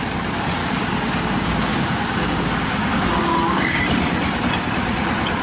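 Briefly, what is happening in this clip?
An engine runs steadily in the background. A broad hoof-trimming blade pares an overgrown donkey hoof on a rubber-covered block, giving a few short scrapes and knocks.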